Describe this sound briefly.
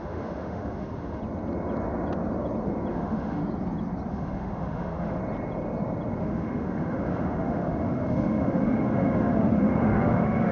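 Boeing 737-700's twin CFM56-7B jet engines at climb thrust during a go-around after an aborted landing: a steady jet noise that grows gradually louder as the airliner climbs overhead.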